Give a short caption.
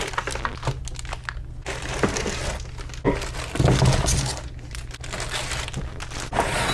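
Plastic wrapping crinkling and cardboard packaging rustling and scraping as pots and pans are unpacked from a box, with a few sharp knocks and thuds now and then.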